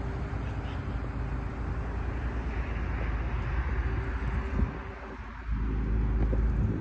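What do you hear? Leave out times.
Steady outdoor road-traffic noise.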